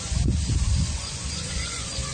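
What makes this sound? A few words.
wind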